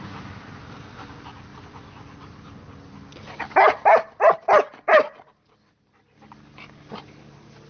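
German shepherd barking five times in quick succession about three and a half seconds in, during rough tug-of-war play.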